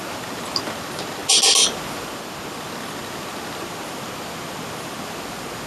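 A quick run of three or four light clicks, likely from a makeup brush and a small pot of loose pigment being handled, about one and a half seconds in, over quiet room tone.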